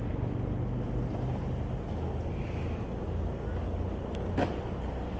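Steady low outdoor rumble, with a sharp click at the start and another brief knock about four and a half seconds in.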